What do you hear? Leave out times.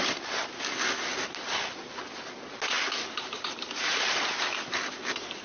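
A screwdriver driving small screws into the sheet-metal bracket of an electric motor's capacitor cover.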